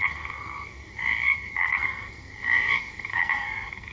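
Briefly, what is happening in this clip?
Frogs croaking.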